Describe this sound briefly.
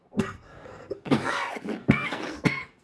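A man coughing hard again and again, with strained, pitched vocal sounds between the coughs: his throat is burning from food seasoned with pepper spray.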